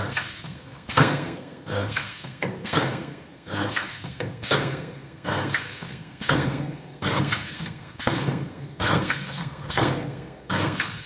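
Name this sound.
spot welder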